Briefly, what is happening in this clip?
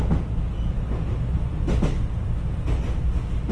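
Running noise inside a JR West 227 series 'Urara' electric multiple unit at speed: a steady low rumble with occasional clicks from the rails. The car is a motor car, yet it runs quietly and its traction motors are hardly heard.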